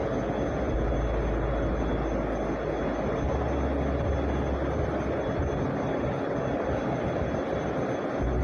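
Steady, even rushing noise from masala cooking in oil in a steel pan on a gas stove.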